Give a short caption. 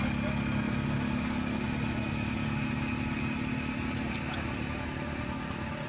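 A motorbike engine passing on the road, its steady hum fading slowly as it moves away, over a thin steady high-pitched tone.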